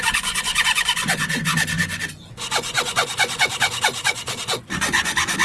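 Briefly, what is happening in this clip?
Wooden frame saw with a narrow metal blade cutting a timber post by hand: rapid back-and-forth rasping strokes.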